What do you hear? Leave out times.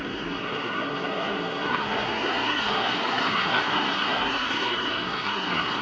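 Distant pack of NASCAR K&N Pro Series West stock cars' V8 engines running around the oval, a continuous engine drone that grows gradually louder as the field comes closer.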